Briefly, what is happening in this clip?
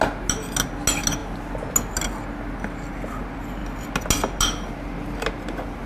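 A metal spoon clinking and tapping against a container and a blender jar while yogurt is spooned in: about a dozen sharp, irregular clinks.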